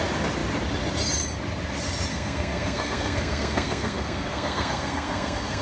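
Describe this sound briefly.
Freight cars of a mixed freight train rolling past close by: a steady loud rumble and clatter of steel wheels on the rails.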